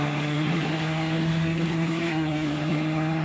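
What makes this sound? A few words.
dump truck engine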